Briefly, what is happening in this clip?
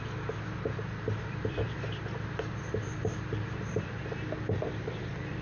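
Felt-tip marker writing on a whiteboard: irregular short taps and strokes as the letters are formed, over a steady low hum.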